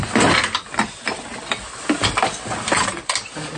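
Hands rummaging through clutter in a wooden cupboard: irregular knocks, clicks and rustles as plastic tubs, boxes and papers are shifted. The loudest knocks come about half a second in.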